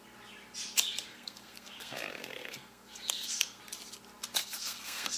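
Eyeshadow palette's pink cardboard packaging being handled and opened by hand: soft rustling and scraping with a few small clicks.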